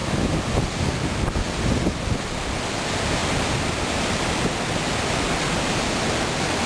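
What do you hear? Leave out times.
Whitewater rapids of a big river rushing steadily over rock close by, a constant loud roar of water.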